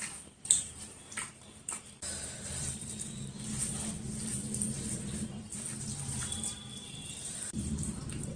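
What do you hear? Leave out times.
Sambar poured from a steel bowl onto rice.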